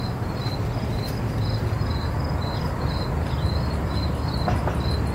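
Crickets chirping steadily, about two to three chirps a second, over a low background rumble.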